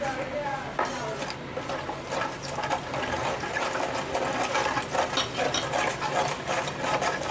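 A spoon stirring a wet mustard-powder spice paste in a steel tiffin box: a quick run of clicks and scrapes of the spoon against the steel, with one sharper clink about a second in.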